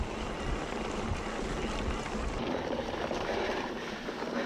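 Mountain bike rolling over a dirt and gravel forest trail, heard through a handlebar-mounted action camera: steady tyre rumble and wind buffeting the microphone, with a few small knocks from the bike. The sound gets a little quieter and duller about halfway through.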